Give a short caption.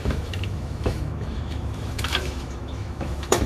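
Scattered knocks, clicks and light rattles of a person moving about and getting onto a bicycle.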